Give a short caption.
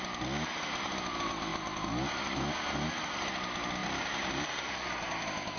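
Echo PB-500T backpack blower's two-stroke engine running freshly after a cold start.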